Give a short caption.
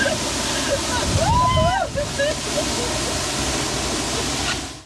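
Waterfall pouring heavily close by, its spray hitting the camera as a dense rushing noise.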